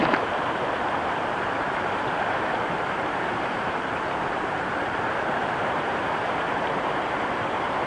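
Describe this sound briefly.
Fast river current rushing over rocks in a shallow stretch, a steady rush of water.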